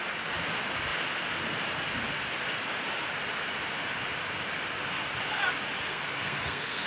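Steady rain falling. A short, loud vocal sound comes right at the start and a brief faint one about five and a half seconds in.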